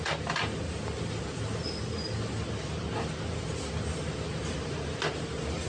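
Sharp metallic clinks of steel hydraulic-jack parts (the threaded ram and its hex nut) knocking together and against a steel workbench: two in quick succession near the start and one about five seconds in, over a steady low background rumble.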